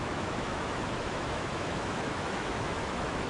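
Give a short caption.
Rushing water of a fast mountain stream, a loud steady rush that swells slightly now and then.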